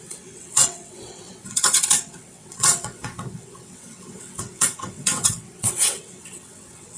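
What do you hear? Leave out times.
A screwdriver and metal bracket parts clicking and clinking as a bolt is worked loose on a metal monitor-arm tilt bracket: irregular sharp clicks, a few with a short metallic ring.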